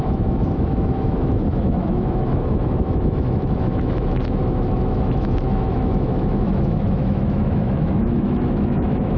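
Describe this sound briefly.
Yamaha WaveRunner VX Cruiser HO's 1.8-litre engine running at high throttle at about 100 km/h.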